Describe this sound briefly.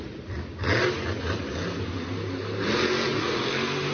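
Monster truck's supercharged V8 engine revving hard during a freestyle run, its pitch climbing and dropping back over and over as the truck accelerates between jumps.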